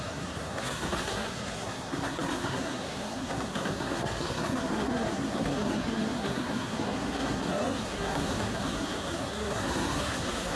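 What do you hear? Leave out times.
Double-stack intermodal freight train rolling past, its container cars' steel wheels giving a steady rumble on the rails with scattered clicks as they cross rail joints.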